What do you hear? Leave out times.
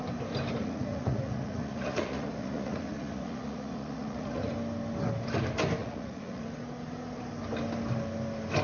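Hydraulic excavator's diesel engine running as it levels fill soil, its note shifting up and down with the work, with scattered sharp knocks.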